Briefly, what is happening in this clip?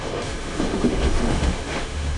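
Cardboard shoebox being drawn across a wooden floor and handled.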